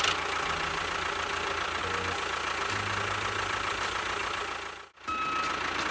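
A motor or engine running steadily with a fast low pulsing and a faint steady whine. It cuts out briefly about four and a half seconds in, then carries on.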